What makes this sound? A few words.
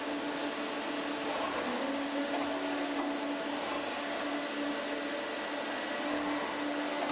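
lathe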